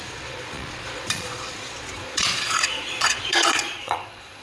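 Metal spoon knocking and scraping against a bowl as mashed boiled potato is spooned in and pushed around, a few sharp clinks about two and a half and three and a half seconds in.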